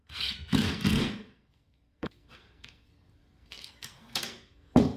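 A wooden drawer box and metal soft-close drawer slides handled on a plywood workbench: two loud scrapes in the first second and a half, a sharp click just after two seconds, softer rustling, and a sharp knock about five seconds in.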